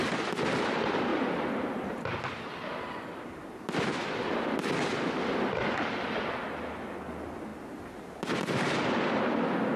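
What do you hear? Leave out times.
Aerial fireworks shells bursting in a professional display.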